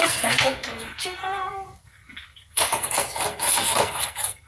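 Soft, untranscribed talking for about two seconds, then a short pause and a couple of seconds of scratchy rustling and light clicking handling noise.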